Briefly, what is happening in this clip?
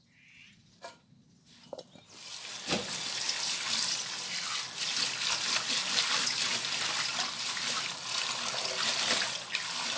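Tap water pouring into a bowl of bangpung greens (Peucedanum japonicum) as they are rinsed by hand.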